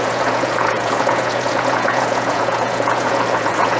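Yakhni (goat-meat stock) boiling in an electric wok: a steady bubbling with small pops.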